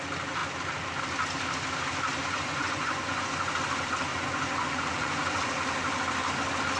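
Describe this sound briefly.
Yanmar AW82GV rice combine harvester running steadily as it cuts rice, its diesel engine and threshing machinery making a continuous drone that grows louder as it draws near.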